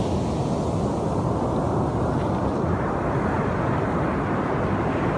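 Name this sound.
ocean waves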